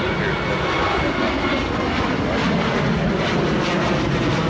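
Jet noise from a Boeing 737-700's CFM56 engines at climb power as it passes overhead just after takeoff, steady and growing slightly louder.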